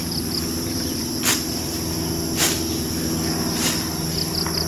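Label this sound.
grass cutter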